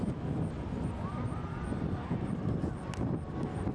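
Outdoor ambience: a fluctuating low rumble, with faint distant voices and one sharp click about three seconds in.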